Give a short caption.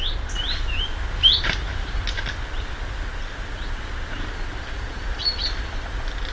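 Wild bird calling.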